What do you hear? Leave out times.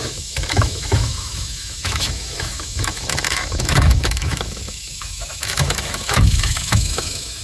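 Scattered sharp plastic clicks and knocks of Cadillac STS center-stack dash trim being pried at and handled around the radio.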